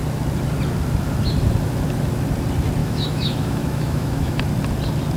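Outdoor ambience: a steady low background hum with a few brief, faint bird chirps, two of them close together about three seconds in, and a couple of sharp clicks near the end.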